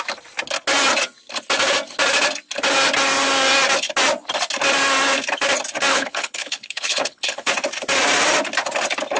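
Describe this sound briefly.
Pneumatic air chisel hammering through a rusted sheet-metal floor pan, cutting out rotted sections of plate.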